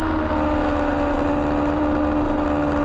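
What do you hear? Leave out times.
Kawasaki ZX-10R's inline-four engine running hard, heard onboard over steady wind rumble.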